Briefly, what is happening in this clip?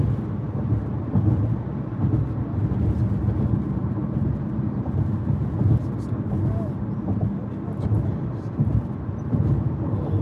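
Steady low rumble of tyre and engine noise inside a car's cabin at highway speed.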